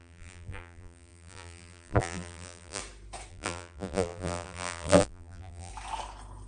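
Kitchen handling sounds: a cupboard door clicks, then a run of sharp knocks and rustles as a cardboard box is handled on the worktop, loudest about two and five seconds in. Near the end, liquid is poured from a metal jug into a ceramic mug.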